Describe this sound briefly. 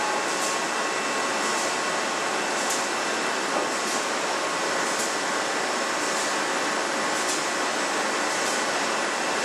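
Steady, loud machinery noise of a steel rolling mill running with a hot bar on the roller tables and stands, carrying a few faint steady tones.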